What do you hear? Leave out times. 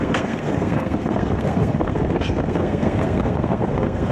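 Tatra T3 tram running along the line: a steady, loud rumble of wheels on rails and running gear, with wind noise on the microphone.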